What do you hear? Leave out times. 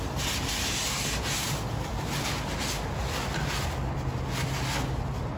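Irregular rubbing and scraping handling noise, with scattered faint clicks.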